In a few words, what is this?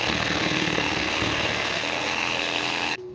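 reciprocating saw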